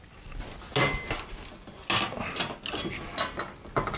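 Metal parts of a PC case being handled: a sharp clank about half a second in, the loudest, another about one and a half seconds in, then several lighter knocks and rattles.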